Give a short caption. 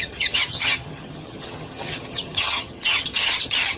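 Swiftlets chirping.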